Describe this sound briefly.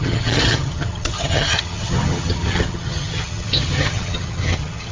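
Soft freezer frost crunching in irregular bursts, crisp and crackly, as it is scraped or bitten, over a steady low hum.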